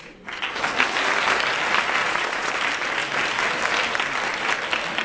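Audience applauding in a large hall, starting about half a second in after a brief lull and holding steady.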